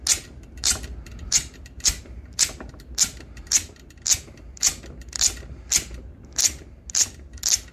Sound effects > Objects / House appliances
Trying to light with a lighter. Recorded at Johnston Willis Hospital.
Phone-recording, foley, light, lighter